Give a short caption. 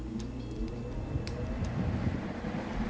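CW-5200 water chiller running with a steady hum from its cooling fans and pump.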